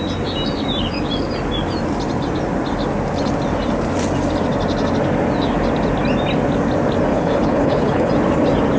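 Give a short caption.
Freight train approaching from a distance, the low steady rumble of its locomotive growing gradually louder, with birds chirping over it.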